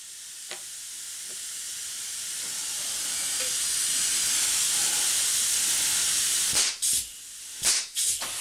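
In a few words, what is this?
steam hammer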